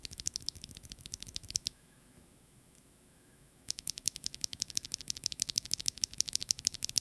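A mechanical keyboard tactile switch pressed rapidly by hand close to the microphone: a quick run of sharp plastic clicks, around ten a second, a short pause, then a second run.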